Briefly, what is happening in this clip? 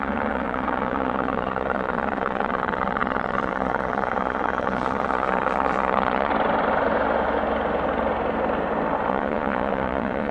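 Bell 412 helicopter's rotors and turbine engines, a steady drone with a low hum that gently swells and eases in loudness.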